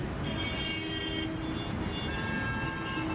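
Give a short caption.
Busy highway traffic running steadily.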